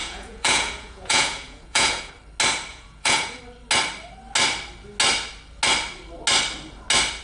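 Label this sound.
hammer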